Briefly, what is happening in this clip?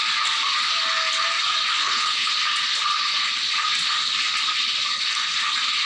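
A steady, even hissing rush that runs on without a break.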